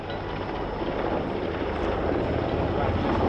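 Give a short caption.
NH90 twin-engine military helicopter flying overhead, its rotor beating and its engines whining, growing steadily louder as it comes closer.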